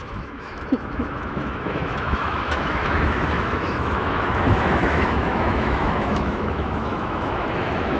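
Noise of a passing vehicle swelling to a peak around the middle and easing off again, over steady road-side rumble, with a short knock about a second in.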